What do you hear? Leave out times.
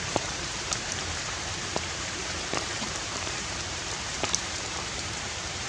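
Steady even hiss with many small sharp ticks scattered through it.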